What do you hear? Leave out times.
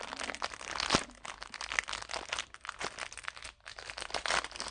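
Plastic wrapper of a Skyflakes cracker packet crinkling and crackling as it is handled and opened.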